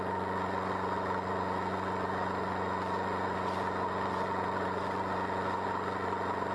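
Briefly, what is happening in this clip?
Decatted Land Rover Defender engine running steadily under load while towing a loaded trailer uphill, holding constant revs.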